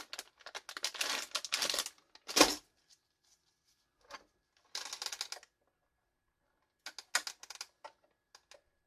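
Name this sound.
plastic cover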